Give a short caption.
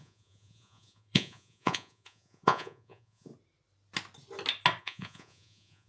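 Wooden rolling pin knocking and clattering on a wooden counter while thin dough is rolled out and handled: a dozen or so sharp irregular knocks with short pauses between.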